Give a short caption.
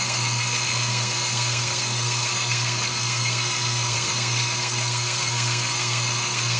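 Ragdoll cat purring: a low, steady hum that swells and fades in a quick, even rhythm.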